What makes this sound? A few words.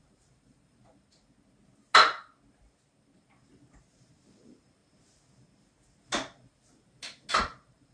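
office chair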